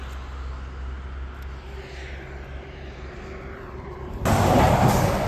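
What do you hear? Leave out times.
Road traffic.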